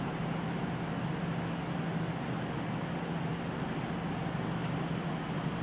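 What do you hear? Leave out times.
KiHa 75 diesel railcar's engines idling while the train stands at a station: a steady drone with a constant low hum that swells slightly now and then.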